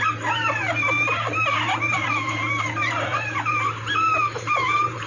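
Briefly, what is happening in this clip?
A litter of three-week-old toy poodle puppies whimpering and squeaking, many short high cries rising and falling and overlapping one another, over a steady low hum.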